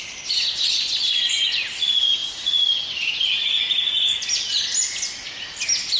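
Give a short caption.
Several songbirds singing at once: a steady, overlapping stream of high chirps and short trills.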